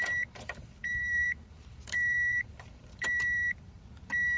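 Subaru Legacy's door-open warning chime beeping steadily, five half-second high tones about one a second, with a few sharp clicks between them. The door-ajar light is lit, and the chime is the warning for a door left open with the key in the ignition.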